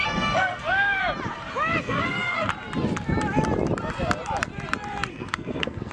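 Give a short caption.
Spectators shouting encouragement.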